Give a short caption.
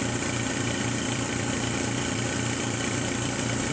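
Steady mechanical hum with a low drone and a faint high whine from the running Karl Suss MJB3 mask aligner setup. Four short sharp clicks stand out.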